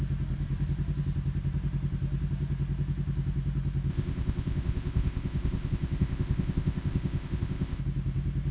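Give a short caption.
Side-by-side UTV engine idling steadily with a rapid, even pulse, heard from inside the cab.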